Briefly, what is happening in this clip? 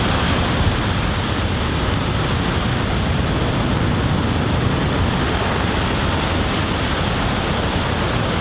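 Wind buffeting the microphone with water washing, broken by several low thuds as a small iceberg breaks apart and falls into the sea.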